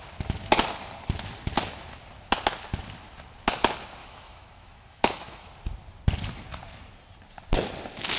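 Aerial fireworks bursting overhead: a string of about a dozen sharp bangs at uneven intervals, some in quick pairs. The loudest bangs come near the end.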